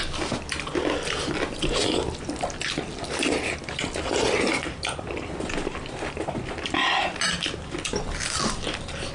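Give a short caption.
Plates and cutlery clinking and knocking during a meal.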